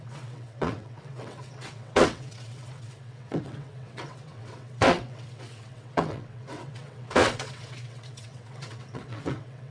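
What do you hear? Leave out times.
Empty concrete paver molds being taken off a stack and set down one by one on a plywood table.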